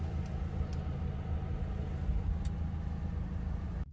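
Car engine running, a steady low rumble heard from inside the cabin, with a few faint clicks.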